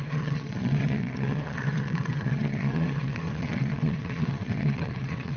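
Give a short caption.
Hand-turned stone quern grinding rice.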